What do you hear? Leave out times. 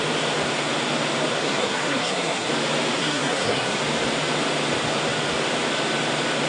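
Steady background hum and hiss of machinery, even throughout with no distinct sounds standing out.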